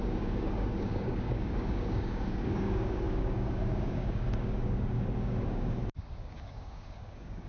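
A vehicle driving at highway speed: a steady engine drone and road noise, with wind on the microphone. About six seconds in, it cuts off abruptly to a much quieter background with a few faint ticks.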